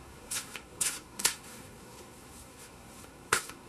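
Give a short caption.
Tarot cards being shuffled by hand: irregular groups of two or three sharp card taps, with quiet room tone between.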